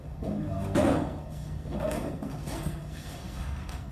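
A folding chair pulled across a wooden floor and sat on, with one sharp, loud knock about a second in and a smaller clatter about a second later.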